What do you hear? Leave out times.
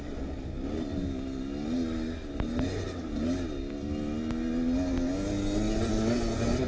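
Kawasaki KX85 two-stroke dirt bike engine under way, its pitch rising and falling over and over as the throttle is worked on the trail.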